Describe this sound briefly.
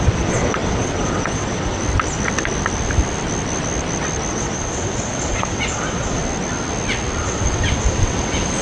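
Countryside ambience: a steady high-pitched insect drone that pulses in stretches.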